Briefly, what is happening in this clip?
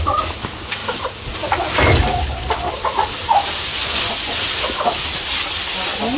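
Flock of hens clucking softly while straw is carried and spread.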